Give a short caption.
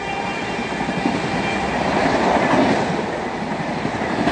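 Express train's locomotive horn blowing as it approaches at speed.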